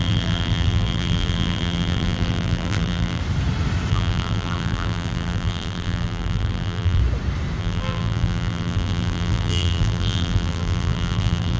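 Steady city road-traffic rumble with short vehicle horn toots sounding now and then.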